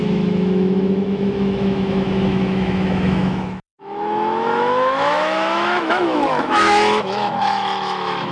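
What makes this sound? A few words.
car engine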